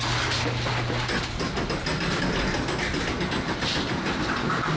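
Onewheel electric skateboard's hub motor humming low as it balances and rolls, with a steady crackle of small clicks and rattles from the wheel on the concrete floor.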